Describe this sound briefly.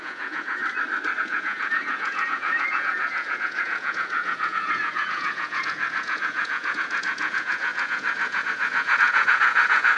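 Steam-locomotive chuffing from a Bachmann Thomas the Tank Engine model's Loksound 5 micro DCC sound decoder, played through its small onboard speaker while the model runs.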